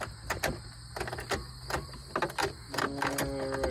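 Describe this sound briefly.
Chevy Equinox being keyed for a start: scattered clicks.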